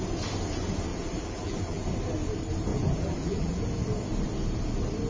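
Steady rumble and hiss of a rail vehicle running, without breaks.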